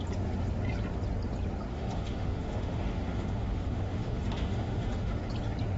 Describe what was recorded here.
It's a beautiful old brick-built Victorian pumping station on the Kennet and Avon canal just outside Reading. It's roof went into disrepair a few years ago but a new one was put in place with stories of turning it into a canal-side cafe. The door was locked and double bolted, but that didn't last long..Now you can gain access, and this is one of the lovely soundscapes that greets your ears. Sony M10